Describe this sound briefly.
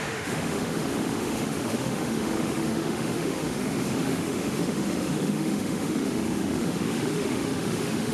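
Steady rain falling.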